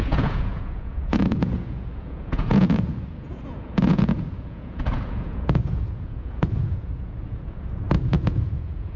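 Fireworks display: a string of sharp bangs from bursting shells, about a dozen reports at irregular intervals, some in quick clusters of two or three, over a steady low background noise.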